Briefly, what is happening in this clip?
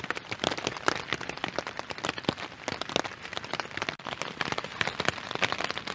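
Rain pattering on a tent, heard from inside: a dense, irregular spatter of drops striking the fabric.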